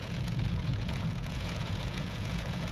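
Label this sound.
rain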